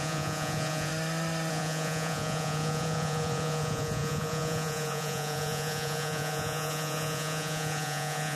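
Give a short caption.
Aprilia SX 50 moped's 50cc two-stroke single engine held at high, steady revs through a stationary burnout, the rear tyre spinning on the asphalt.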